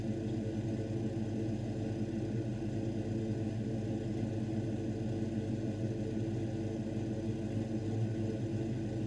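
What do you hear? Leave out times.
1995 Ford Mustang SVT Cobra's 5.0-litre V8 idling steadily through headers, dual exhaust and Flowmaster mufflers.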